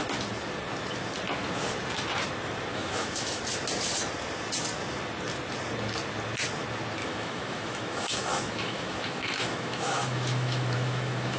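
Small plastic Lego bricks being handled and pressed together by hand: scattered light clicks and clacks at irregular intervals, with a few sharper snaps.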